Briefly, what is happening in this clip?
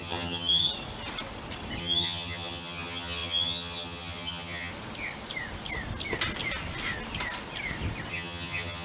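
Small birds chirping repeatedly over a steady outdoor background, with a few scattered knocks.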